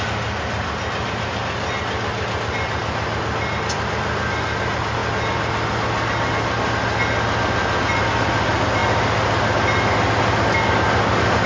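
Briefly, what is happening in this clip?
Two GE diesel-electric freight locomotives, an AC4400CW and an ES44C4, passing close by under power.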